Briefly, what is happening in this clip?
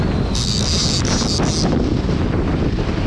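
Strong wind buffeting the microphone over a steady rush of surf, with a few brief high-pitched rasping bursts.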